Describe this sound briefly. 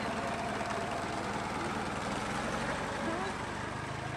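Engine of a Ford Model T touring car running steadily as the car moves slowly off, a fast, even train of firing pulses, with people talking nearby.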